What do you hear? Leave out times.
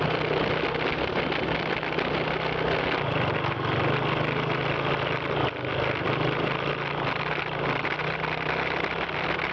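Dirt-bike engine running steadily under way on a rough track, its pitch rising and falling as the throttle opens and closes.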